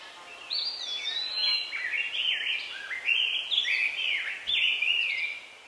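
Several songbirds chirping and singing together in short, overlapping notes that slide up and down, over a faint steady hiss of forest ambience, fading out near the end.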